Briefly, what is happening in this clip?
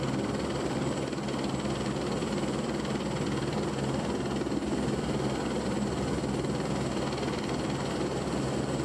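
Eurocopter AS350 Écureuil single-turbine helicopter running at ground idle with its rotor turning: a loud, steady turbine whine over the rotor noise, unchanging throughout.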